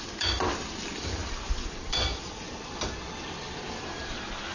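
A steel ladle clinks against the side of a steel pot while chopped onions and tomatoes fry in oil with a low, steady sizzle. There are two quick clinks near the start and another about two seconds in.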